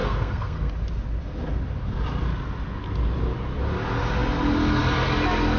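Motor vehicle engine rumbling, growing louder about three and a half seconds in as it comes closer.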